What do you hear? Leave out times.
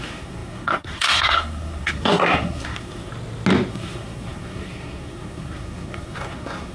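Small handling clicks and scrapes of a steel pushrod wire being worked with pliers against a foam-board wing.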